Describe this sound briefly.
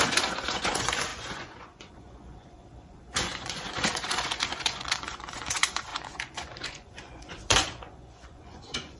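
Plastic bag of shredded Parmesan crinkling and rustling as the cheese is shaken out of it, in two stretches.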